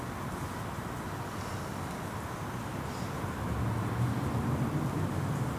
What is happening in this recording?
Soundscapes > Other
Riding the local light rail train from downtown to the nearest stop to my home late in the evening. A fairly empty train with mostly just the train and some various announcements.
ambience, city, field-recording, light-rail, rail, station, train, urban